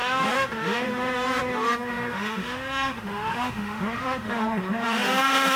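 Snowmobile engine revving up and down over and over as the sled works through deep snow, then holding a steadier, higher pitch near the end.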